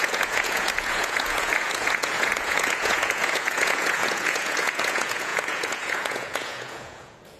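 Audience applauding, a steady clatter of many hands clapping that fades away over the last two seconds.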